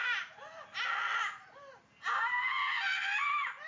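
A woman wailing in a loud, high-pitched voice, as in acted crying for a take: two short cries, then a long drawn-out one in the second half.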